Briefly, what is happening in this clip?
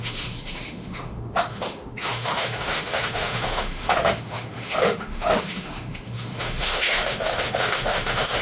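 Dog crunching dry kibble from a metal bowl.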